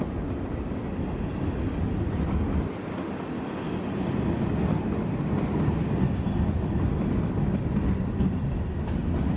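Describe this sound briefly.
Loaded freight train cars (tank cars, gondolas and covered hoppers) rolling past, with the steady noise of steel wheels on the rails.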